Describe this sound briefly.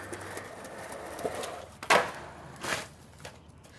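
Skateboard wheels rolling on concrete, broken up again and again by sharp clacks of the tail popping and the board landing or slapping down on the ground.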